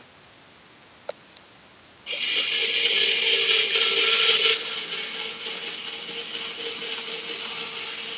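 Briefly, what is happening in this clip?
Claw machine's small geared motor running with a steady gear whir.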